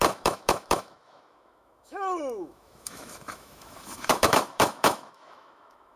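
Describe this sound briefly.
Two 9mm pistols, a Kahr PM9 and a Ruger SR9, fired in rapid strings on an outdoor range: two volleys of about six quick shots each.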